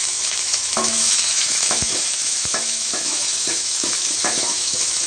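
Chopped onion and curry leaves sizzling in hot oil with mustard seeds and fenugreek in a metal kadai, the tempering stage of a tamarind curry. A spoon stirs and scrapes against the pan in short, irregular strokes over the steady hiss.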